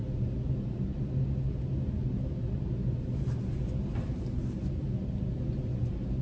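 Steady low room hum, with a few faint soft clicks of someone chewing a chicken sandwich about three and a half seconds in.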